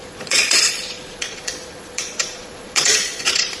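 Light, irregular metallic clicks and clinks, about a dozen over three seconds, from an Allen key and bolt being worked against the stainless end cap of a motorcycle silencer while an M4 rivet nut is set without a riveting tool.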